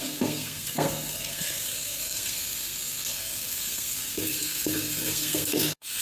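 Cashew nuts frying in hot fat in an aluminium pan, with a steady sizzle. A spatula gives a few brief knocks or scrapes about half a second and half a second in, and more towards the end.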